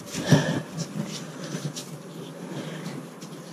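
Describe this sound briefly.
Orange rope being coiled in a figure eight between gloved hands.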